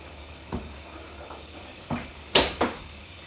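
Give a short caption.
A few metal knocks and clanks of pots.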